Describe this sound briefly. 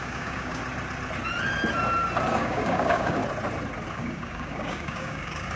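Lehman ZL936GK wheel loader's diesel engine running steadily, rising in pitch and loudness at times as the hydraulic log grapple works.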